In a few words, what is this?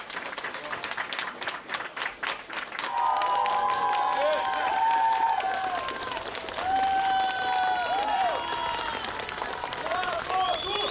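applause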